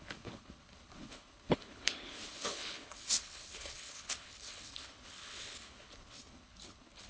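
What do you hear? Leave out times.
Warm terry-cloth facial mitts wiping over a bearded face to wash off cleanser: faint, scratchy rubbing of towelling against beard and skin that swells and fades with each slow stroke, with a few light taps.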